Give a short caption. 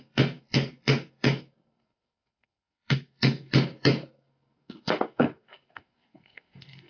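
Hammer striking a diamond stitching chisel (pricking iron) through the layered leather of a knife sheath to punch stitch holes. A few light taps.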